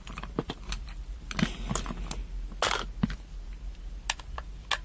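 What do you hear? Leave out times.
Scattered small plastic clicks and taps from handling a card-size multimeter and its test leads on a silicone work mat, with three louder knocks.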